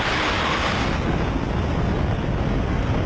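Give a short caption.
Wind buffeting the microphone of a fast-moving motorcycle, over a steady rumble of engine and road noise.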